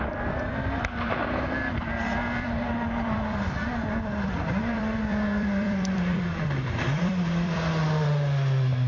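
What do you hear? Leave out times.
Renault Clio R3 rally car's 2.0-litre four-cylinder engine running at a steady idle with rattling and clicking over the hum.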